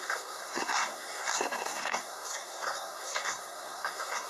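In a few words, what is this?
clicks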